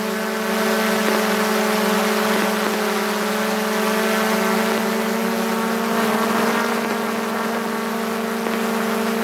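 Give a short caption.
DJI Mavic 2 Pro quadcopter's four propellers and motors humming steadily at close range, with a hiss of rushing air.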